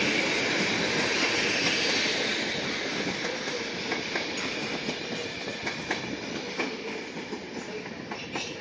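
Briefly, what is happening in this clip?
PKP Intercity passenger coaches rolling past on the track, a steady rumble and hiss of wheels on rail.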